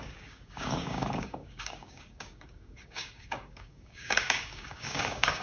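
Pages of a paperback picture book being handled and turned: small paper clicks and rustles, with the loudest rustling as a page is turned near the end. A brief faint murmur comes about a second in.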